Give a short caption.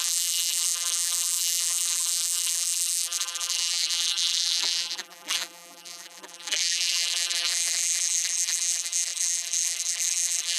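Angle grinder with a cut-off wheel cutting through the steel bolts of a wheel hub assembly, shortening bolts that stick out about a quarter inch too far: a steady, high grinding hiss.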